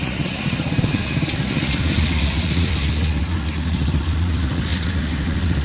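A low, steady engine rumble that grows stronger about two seconds in and then holds.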